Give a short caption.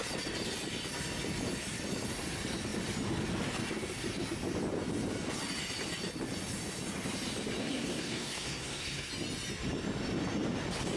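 Freight boxcars rolling slowly past on a curve, their steel wheels squealing against the rail in shrill, wavering tones over a steady rumble of the cars.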